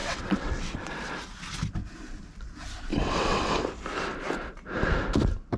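Rustling, scraping and light knocks of a tractor's air filter element being handled and pulled out of its housing, with a sharp click about five seconds in.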